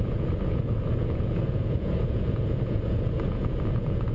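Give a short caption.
Cabin sound of an Opel Vectra A's 1.8-litre, 90 PS four-cylinder engine held near top speed, about 195 km/h at just under 5,000 rpm: a steady, unchanging drone of engine mixed with wind and road noise.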